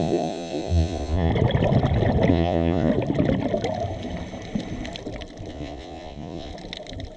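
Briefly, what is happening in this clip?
Underwater sound of a scuba diver's regulator.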